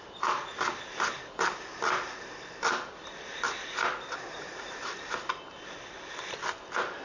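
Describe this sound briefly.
Kitchen knife finely chopping onion on a cutting board: a string of sharp, irregular knocks.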